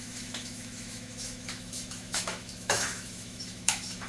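Steel kitchen utensils and pots clinking and knocking on a counter and stove, several short knocks with the loudest about two and a half seconds in, over a steady low hum.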